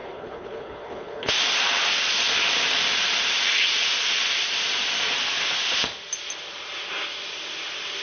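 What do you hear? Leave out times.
Hitbox HBC45 IGBT plasma cutter cutting steel.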